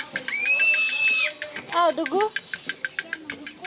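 A shrill, steady whistle tone held for about a second, over a fast, even clicking of about six or seven clicks a second.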